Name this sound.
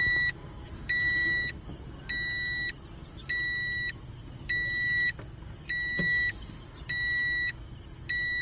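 car warning chime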